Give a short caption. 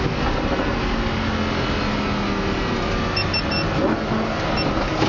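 Lamborghini Huracán's V10 heard from inside the cabin, its pitch climbing through the gears and falling back again and again as the car is driven hard on track, over steady road and wind noise.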